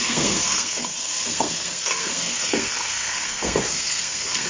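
Mutton pieces sizzling in hot oil in a metal pot as they are browned (bhuna), with a spatula stirring them and scraping the pot three times.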